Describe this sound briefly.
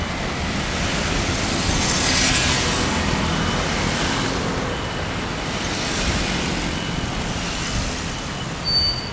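Busy street traffic dominated by a stream of motor scooters passing, their small engines running with tyre and road noise.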